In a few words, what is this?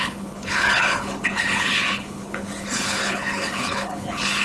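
spatula stirring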